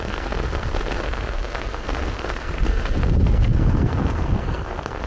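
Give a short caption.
Heavy rain falling steadily.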